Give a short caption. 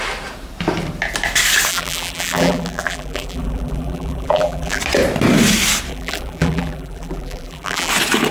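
A spoon and plastic spice containers tap and scrape against an aluminium pressure cooker as spices are added. There are several sharp knocks, with short rustling shakes in between.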